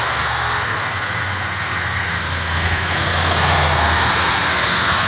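Road traffic: a steady wash of noise with a vehicle's low engine hum that swells about three seconds in as a car passes.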